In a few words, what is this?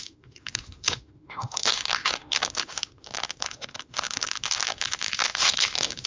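booster pack wrapper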